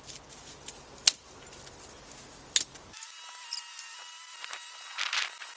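Sticks and twigs being snapped by hand, two sharp cracks a second and a half apart, followed by brushy rustling as the broken pieces are handled.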